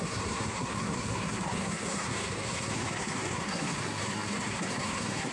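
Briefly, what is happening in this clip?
The V-twin Briggs & Stratton engine of an Ariens riding lawn mower runs steadily, freshly filled with new oil and a new oil filter.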